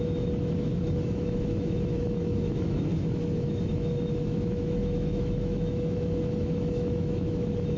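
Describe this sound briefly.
Jet airliner cabin noise in flight: a loud, even roar of engines and airflow.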